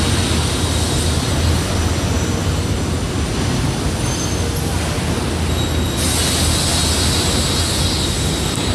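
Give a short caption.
Gypsum board production line machinery and roller conveyors running with a steady hum.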